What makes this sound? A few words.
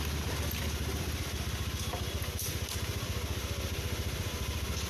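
motorcycle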